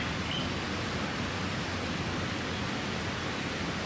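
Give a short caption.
Steady outdoor background hiss.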